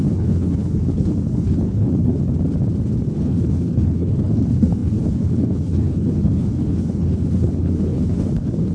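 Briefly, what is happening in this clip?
Robinson R22 helicopter in level flight, heard from inside the cabin: a steady low drone of piston engine and rotor that holds an even level and pitch throughout.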